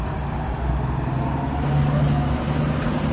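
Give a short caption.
FDNY fire apparatus leaving the firehouse with its emergency lights on: a deep diesel engine rumble and passing traffic.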